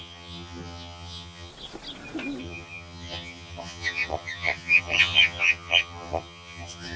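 Newly hatching muscovy duckling peeping: faint high chirps at first, then a quick run of short, loud peeps in the middle, over low handling rumble.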